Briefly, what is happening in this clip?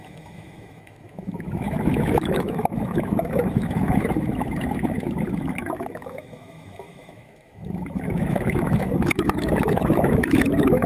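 Scuba diver's regulator breathing underwater.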